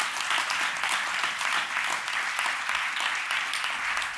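Audience applauding: a dense, steady round of many people clapping.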